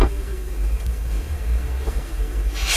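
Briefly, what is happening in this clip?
Hands handling plastic door-panel backing pieces and tools on a workbench: scattered light clicks and knocks.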